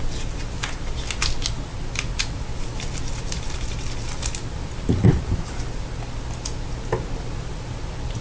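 Scattered light clicks and ticks of a mini screwdriver turning a small screw out of a spinning reel's body, then tweezers picking the screw up, with one louder knock about five seconds in.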